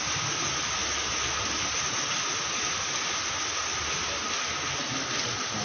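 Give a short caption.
Steady rain, an even rushing noise throughout, with faint, indistinct voices under it.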